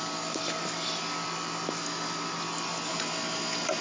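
A steady low hum, like a running machine or electrical hum, with a few light clicks; the sharpest click comes near the end.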